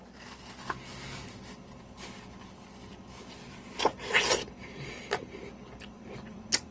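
A crisp Granny Smith apple being bitten into and chewed: a loud crunching bite about three and a half seconds in, with quieter chewing and a few sharp clicks around it.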